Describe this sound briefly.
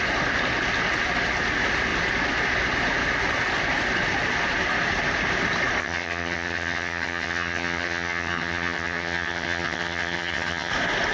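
Steady rushing of flowing creek water, an even hiss that does not change.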